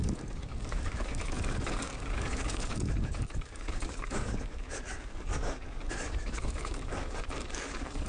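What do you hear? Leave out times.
Canyon Sender downhill mountain bike riding fast over dirt and rocky trail: tyres rolling and crunching on loose ground, with frequent knocks and clacks from the bike over rocks and bumps. Wind rushes over the on-board camera's microphone throughout.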